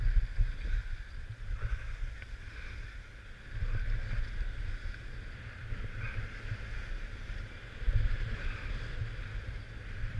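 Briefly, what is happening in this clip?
Wind buffeting the microphone of a camera carried down a ski run.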